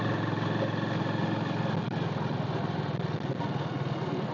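Small motorcycle engine running at a steady speed while riding, a loud, even hum with rapid firing pulses.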